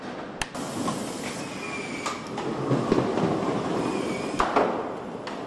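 Car assembly-line factory noise: a steady mechanical din with sharp clicks and knocks every second or two as parts are handled and fitted.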